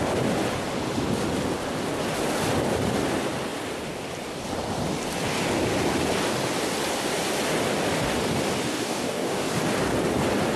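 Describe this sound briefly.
Ocean surf.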